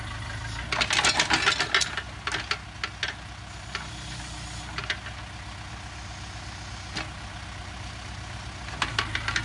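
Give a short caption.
Backhoe loader's diesel engine running steadily while the rear digging arm is worked.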